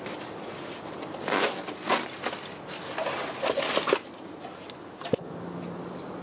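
Rucksack being handled: several bursts of fabric rustling and scraping as the pack is set down and something is pulled from its side pouch, then a single sharp click about four and a half seconds in.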